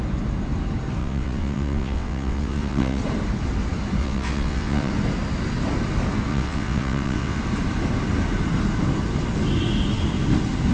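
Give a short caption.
Passenger train running on rails.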